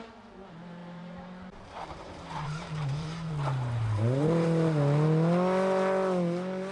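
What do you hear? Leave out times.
Rally car engine revving hard under acceleration.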